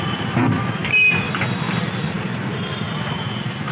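Street background of traffic rumble, with a sharp knock about half a second in and a brief high-pitched tone just after a second.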